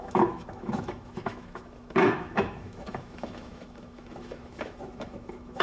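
The heater unit of a classic Mini being worked loose from under the dashboard: a series of separate knocks and clunks as it is pulled and shifted. The loudest come about two seconds in and just before the end.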